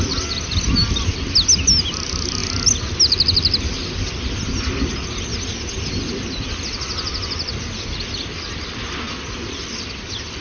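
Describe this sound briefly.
Outdoor birdsong from several wild birds: many short high chirps, with a few short fast trills, over a steady low rumble.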